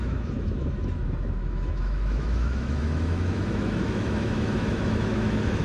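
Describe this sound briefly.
Cat D6H Series II bulldozer's six-cylinder diesel engine working under load.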